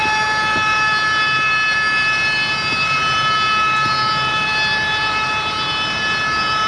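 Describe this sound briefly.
H0-scale NMJ EL14 model electric locomotive running past with a freight train, giving a steady, even-pitched whine in several tones. Under the whine there is a faint rumble with small clicks of the wheels on the track.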